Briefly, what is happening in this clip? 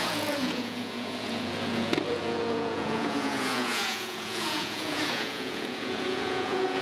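Several supersport motorcycles with open race exhausts passing one after another, their engines repeatedly rising and falling in pitch, with overlapping engine notes as they take a bend.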